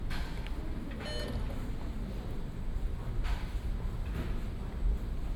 Huanbei Station, Zhongli, Taoyuan City - Walking at the station
Walking at the station, Binaural recordings, Sony PCM D100+ Soundman OKM II